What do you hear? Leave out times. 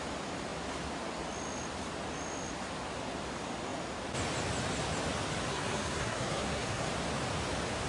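Rainforest ambience.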